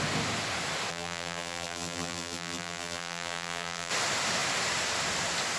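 Heavy downpour of rain, a steady dense hiss that cuts off suddenly near the end.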